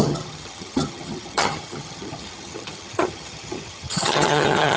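Cab door of a Ford 9000 semi truck slammed shut, a few clicks and knocks from inside the cab, then about four seconds in the truck's diesel engine starts cranking over on the starter, a cold start on a freshly charged battery.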